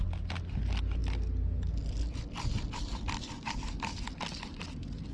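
Black pepper grinder being twisted, grinding peppercorns in a quick run of crunching, scraping strokes, about four a second, louder from about two seconds in.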